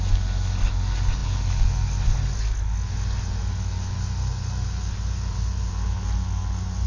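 Footsteps on grass, about two a second, stop about two seconds in. Under them runs a steady low rumble with a faint steady hum.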